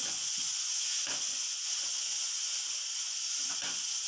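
Spiced fish-and-onion filling frying in oil in a non-stick kadai, giving a steady sizzle, while a wooden spatula stirs and scrapes through it a few times.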